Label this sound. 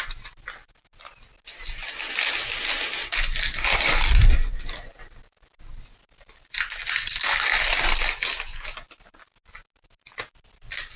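card pack wrapper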